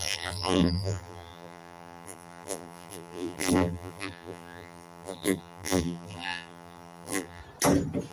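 Pliers clicking and knocking against the metal parts of a gas boiler being taken apart: scattered single knocks with quiet between, four of them louder and a couple of seconds apart.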